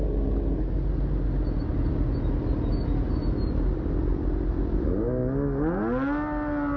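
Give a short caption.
Sport motorcycle engines running low in a group.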